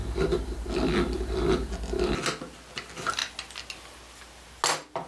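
Hand-cranked eggbeater drill boring into a cherry handle blank: the gears whir and the bit grinds through the wood in a steady rhythm, stopping about two and a half seconds in. This is followed by a few light ticks and a single sharp knock near the end.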